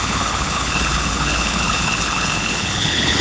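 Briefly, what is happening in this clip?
Electric food chopper running, its blades chopping chili peppers in a glass bowl: a steady motor whine that slowly rises in pitch.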